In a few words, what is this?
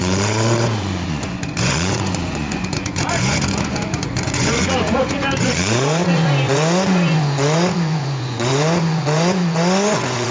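car engine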